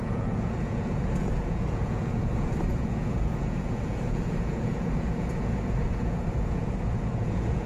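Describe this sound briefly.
Steady in-cabin drone of a Tata Sumo Gold cruising on a paved road: its diesel engine running at a constant pace, mixed with tyre and road noise.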